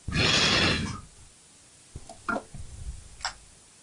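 A long, strong breath out near the microphone, then a few faint clicks and knocks.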